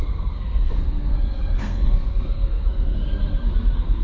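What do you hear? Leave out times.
Electric double-decker bus (Optare MetroDecker EV) driving, heard from inside: a heavy low road rumble under the traction motor's whine, which rises in pitch as the bus pulls away and sinks again as it slows.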